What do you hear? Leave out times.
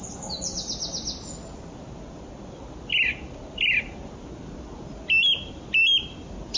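Small birds singing.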